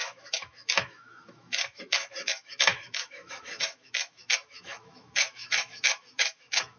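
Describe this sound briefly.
A chef's knife chopping serrano pepper into a fine dice.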